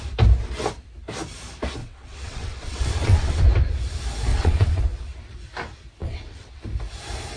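A bulky folding bed being shoved up onto a wooden loft floor from a ladder: irregular thumps and bumps with scraping and rubbing as it slides over the edge.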